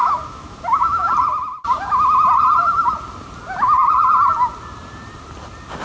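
Common loon giving its tremolo, a rapidly quavering call repeated four times over about five seconds, each call about a second long and opening with a short rising note.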